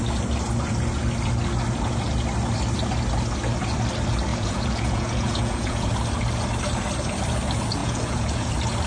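Garden fountain water pouring and trickling steadily.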